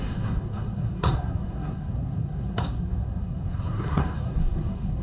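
Three isolated clicks of a computer mouse or keyboard, the first two sharp and about a second and a half apart, the last fainter, over a low steady room hum.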